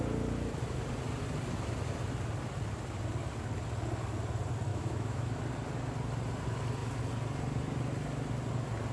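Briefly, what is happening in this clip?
Slow traffic through a flooded street: car and motorcycle engines running in a steady low drone.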